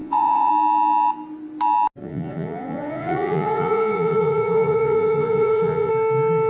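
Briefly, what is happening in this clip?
Romanian emergency-alert attention signal.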